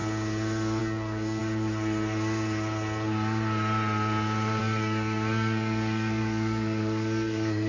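Backpack power duster's two-stroke engine running steadily at high speed, blowing granular fertilizer.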